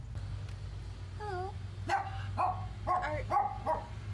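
A dog barking: one wavering whine about one and a half seconds in, then about five short, high-pitched barks roughly half a second apart.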